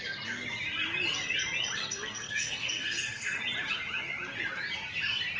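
Several caged white-rumped shamas (murai batu) singing at once, a dense, continuous tangle of fast overlapping whistles and trills.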